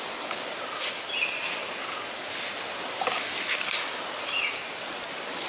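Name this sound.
cow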